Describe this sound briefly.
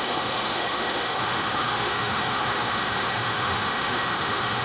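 Vacuum motor running steadily with a rush of air, its hose drawing bees off exposed honeycomb in a wall.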